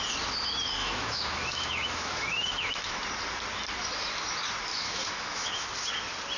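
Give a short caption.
Outdoor background.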